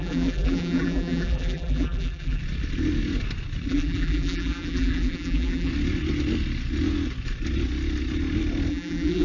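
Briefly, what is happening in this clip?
GasGas EC300 two-stroke enduro motorcycle engine running as the bike is ridden up a rough track, its pitch rising and falling as the throttle opens and closes.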